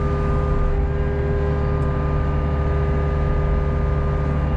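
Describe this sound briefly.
Hitachi Zaxis 48U mini excavator's diesel engine running steadily as the boom and bucket work.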